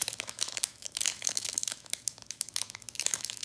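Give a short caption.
Foil wrapper of a Pokémon booster pack crinkling in the hands as it is worked open: a dense, continuous run of sharp crackles.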